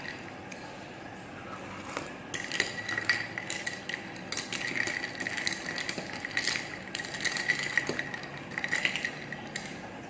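A long metal spoon stirring iced milk coffee in a tall glass, clinking rapidly against the glass and the ice with a light ringing. It starts about two and a half seconds in, runs for about six seconds and stops.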